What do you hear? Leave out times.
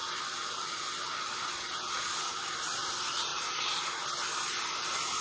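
Vertical band sawmill running steadily, its blade giving a continuous high whine over a hiss.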